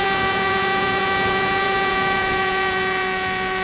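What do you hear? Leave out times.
Mini Arrow model plane's motor and propeller heard close up from the onboard camera, a high steady whine.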